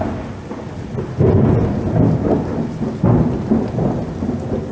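Thunderstorm: rain falling steadily, with two rolls of thunder, one about one and a half seconds in and a louder-edged one a little past three seconds, each rumbling away.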